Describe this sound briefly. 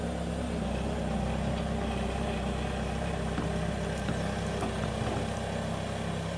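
2006 Bobcat T300 tracked skid steer's Kubota four-cylinder diesel engine running while the machine is worked. Its arms come down and it drives on its tracks.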